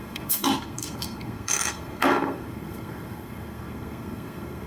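A metal bottle opener clicking and scraping on the crown cap of a glass beer bottle as the cap is pried off, ending in one loud metallic clink about two seconds in.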